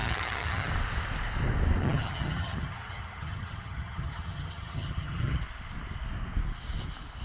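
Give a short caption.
Wind buffeting the microphone, a steady low rumble that gusts up and down. A car drives past on the street.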